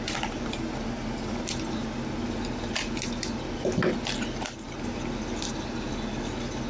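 Hands handling trading cards and hard plastic card holders: a scattering of short, light clicks and taps, with a small cluster about three and a half seconds in.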